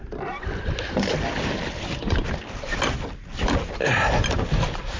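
Splashing water and sharp knocks as a hooked threadfin salmon is brought alongside a boat and the landing net is swung out to it. There are several separate clunks, and the loudest knock-and-splash comes about four seconds in.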